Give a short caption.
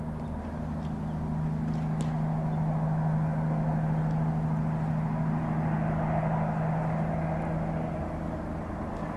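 A steady low engine hum, like a motor vehicle running, with a few faint clicks.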